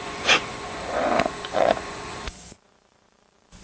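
A few irregular clicks and short knocks. The sound cuts out suddenly about two-thirds of the way through, and an even hiss of video-tape static comes in near the end.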